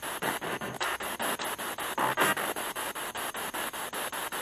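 Spirit box scanning radio frequencies: a steady hiss of static chopped about six or seven times a second as it sweeps, with a brief louder snatch of sound about two seconds in.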